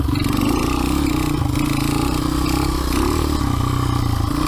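1995 Honda XR200's single-cylinder four-stroke engine running loud under throttle as the dirt bike sets off on the trail.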